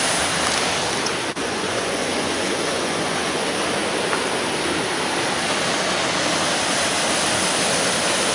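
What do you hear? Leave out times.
Small creek waterfall spilling over a rock ledge into a pool, a steady rush of falling and flowing water.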